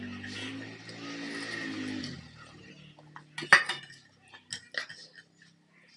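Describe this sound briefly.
Fingers mixing and scooping rice on a ceramic plate: light scrapes and clinks against the plate.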